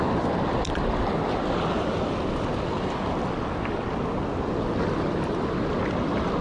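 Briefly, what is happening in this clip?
Steady wash of rough sea surf breaking and swirling among the rocks of a rocky shore, with wind buffeting the microphone.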